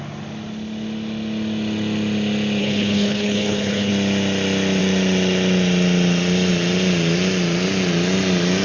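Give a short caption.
John Deere pro farm pulling tractor's turbocharged diesel engine running flat out under load as it drags the sled, its pitch wavering quickly.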